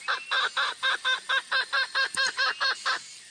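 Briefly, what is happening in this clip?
Junglefowl lure calls.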